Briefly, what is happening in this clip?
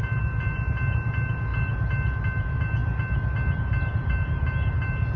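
Railway level crossing warning bells ringing steadily, with the crossing active.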